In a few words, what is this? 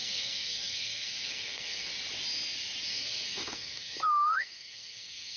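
lure whistle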